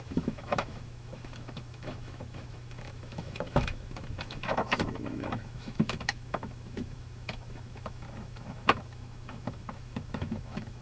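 Scattered plastic clicks and taps as door-trim parts are handled and pressed into a truck's door panel, heard over a steady low hum.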